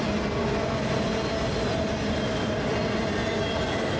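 Autorack freight cars rolling past at speed: a steady rumble of steel wheels on rail, with a faint steady whine riding over it.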